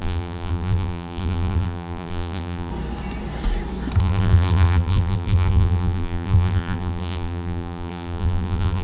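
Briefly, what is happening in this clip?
Typing on a computer keyboard in irregular bursts of keystrokes, over a steady low hum.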